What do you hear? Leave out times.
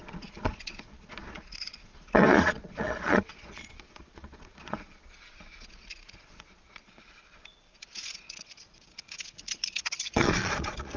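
Climbing gear on a harness, carabiners and cams, clinking and jangling, with scattered scrapes and knocks as a climber moves up a granite crack.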